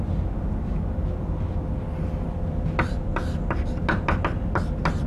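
Chalk writing on a blackboard: after a near-silent start, a run of short taps and scrapes of the chalk begins about three seconds in.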